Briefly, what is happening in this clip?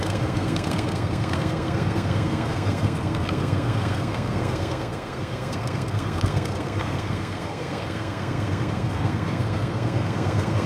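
Steady road noise from a moving car, a low engine and tyre drone with wind noise.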